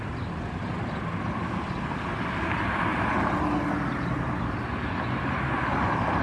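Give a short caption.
Roadside traffic noise.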